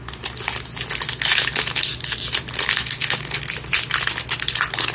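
Foil wrapper of a Panini baseball card pack being crinkled and torn open by hand: a dense run of irregular crackles that begins a moment in.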